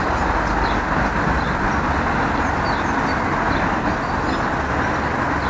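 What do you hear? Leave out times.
Steady distant hum of town traffic, with scattered short, high bird chirps over it.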